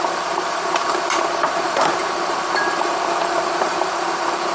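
Small homemade DC motor-generator rig running faintly: a low steady hum with a light tick repeating about three times a second. A few sharper clicks come between about one and two seconds in.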